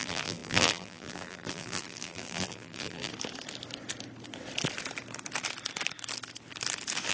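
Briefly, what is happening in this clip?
Clear plastic packaging bags crinkling and rustling as they are handled and pulled from their box.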